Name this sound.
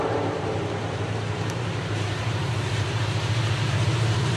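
train horn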